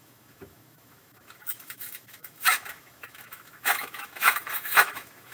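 Glossy trading cards being slid and flipped one behind another in the hands, giving a scattered run of short crisp swishes and snaps, busiest three and a half to four and a half seconds in.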